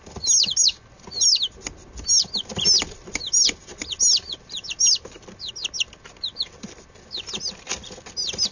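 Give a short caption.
Shamo chicks peeping.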